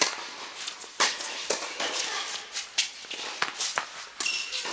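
Tennis balls being struck and bouncing during a doubles rally, heard as sharp knocks at irregular intervals. A short high squeak comes near the end.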